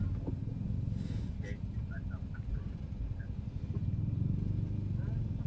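Steady low road and engine rumble of a moving vehicle, heard from inside, with faint radio speech underneath.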